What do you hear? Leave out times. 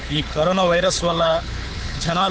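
A man talking into a handheld microphone, with a steady low rumble underneath, like a vehicle engine running.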